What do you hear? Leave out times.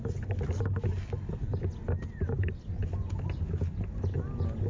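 Indistinct voices over a steady low rumble, with scattered clicks and a few short chirps.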